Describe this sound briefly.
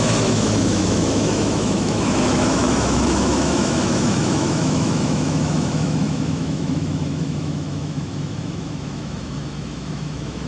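Road traffic: vehicle engines and tyre noise running steadily.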